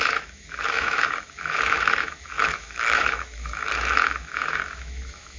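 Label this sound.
electric motor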